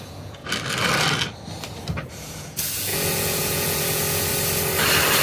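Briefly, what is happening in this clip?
Gravity-feed airbrush spraying gloss varnish in spurts.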